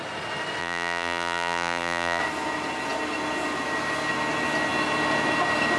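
John Deere four-track tractor pulling a trailed sprayer, its engine and tracks growing steadily louder as it approaches, with a steady high-pitched whine throughout.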